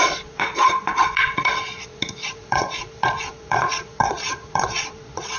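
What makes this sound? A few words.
saucepan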